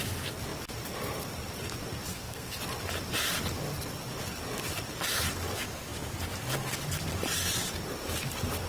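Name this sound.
yarn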